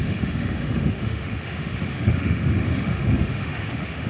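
Low, uneven rumble of wind buffeting the microphone over the distant drone of twin RGE-24 diesel-electric locomotives approaching.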